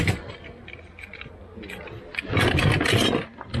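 Toy cars and trucks clattering against each other as hands rummage through a cardboard box of them, in two bursts: one right at the start and a longer one past the middle, with light ticks between.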